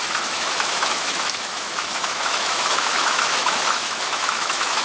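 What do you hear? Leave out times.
Heavy rain pouring steadily onto the wet road and standing floodwater, rising and falling gently in strength.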